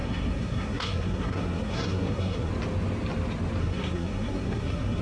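A clock ticking, one faint sharp click about once a second, over a steady low hum.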